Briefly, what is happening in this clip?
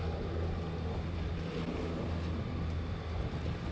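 A fishing boat's engine running steadily as a loud low hum.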